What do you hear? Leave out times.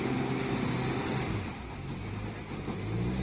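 Solid-axle-swapped Toyota pickup rock crawler's engine revving hard under load as the truck climbs a rocky ledge, its pitch rising and falling several times as the throttle is worked.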